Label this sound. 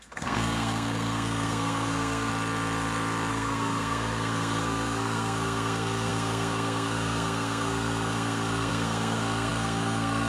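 air compressor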